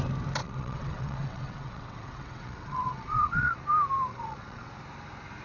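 Hood-release lever pulled with two sharp clicks, over the steady idle of a 1994 Geo Metro's Suzuki G10 1.0 L three-cylinder engine. About three seconds in, a short whistled phrase of about six notes rises then falls, louder than the engine.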